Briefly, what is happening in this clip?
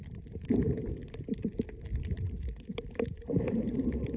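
Muffled underwater sound of water moving around a camera held below the surface: a low, steady rumble with irregular swells and gurgling.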